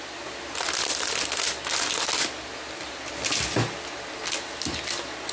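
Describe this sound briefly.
A model-kit cardboard box, its paper instruction sheet and plastic parts runners being handled and unpacked: irregular rustling and crinkling with scattered sharp clicks.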